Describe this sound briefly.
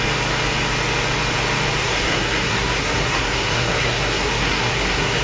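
Steady low machine hum with an even hiss, like a fan or electrical hum.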